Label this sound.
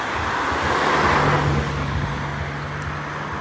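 car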